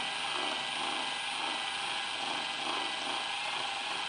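Milwaukee Fuel cordless drill running steadily as it bores out and enlarges a wire hole in a lawn mower's plastic engine shroud.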